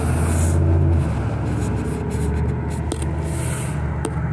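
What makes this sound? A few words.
car engine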